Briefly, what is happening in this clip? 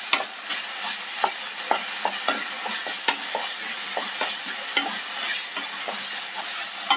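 Wooden spatula stirring and scraping a thick masala paste around a nonstick pan, with a steady sizzle of the paste frying in oil and many irregular scrapes and taps.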